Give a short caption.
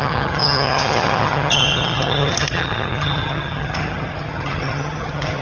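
Basketball game on a hardwood gym floor: sneakers squeak sharply many times, and the ball bounces and feet thud, with players' voices echoing through the big hall.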